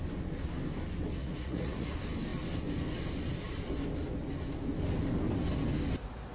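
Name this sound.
rumble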